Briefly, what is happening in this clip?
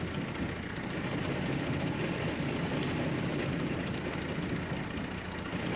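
Sailboat's engine running steadily under way on calm water, with a slow rise and fall in level.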